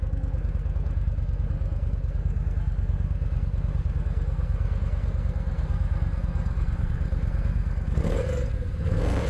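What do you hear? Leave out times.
Yamaha V Star 950's air-cooled, fuel-injected 950cc V-twin idling steadily through its chrome two-into-one exhaust, running nice and quiet.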